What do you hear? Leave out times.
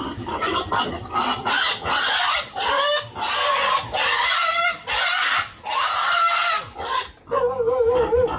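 Pig squealing loudly as it is caught and put into a wooden crate.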